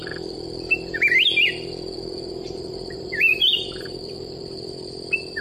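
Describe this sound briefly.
Black-crested bulbul singing.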